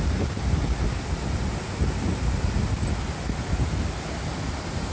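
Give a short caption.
Wind buffeting the microphone, a low rumble that rises and falls in gusts, over a steady rushing hiss.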